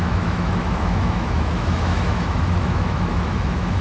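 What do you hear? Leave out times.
Steady low engine hum of an idling car, heard from inside its cabin.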